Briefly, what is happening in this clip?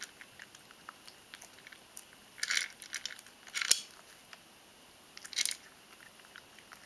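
A ragdoll cat crunching dry kibble: irregular sharp crunches as it chews.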